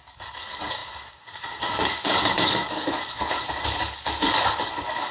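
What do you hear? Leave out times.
Plastic mailer bag rustling and crinkling as it is handled and opened, in irregular bursts with short pauses.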